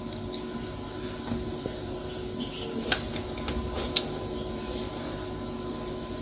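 A steady hum with a few light clicks and taps about two and a half and three and a half seconds in, from handling a small circuit board and a soldering iron while desoldering capacitors.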